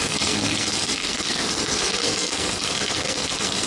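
Butter sizzling faintly in a frying pan under a toasting sandwich, a steady light crackle.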